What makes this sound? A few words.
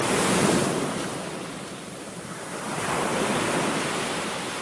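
ocean waves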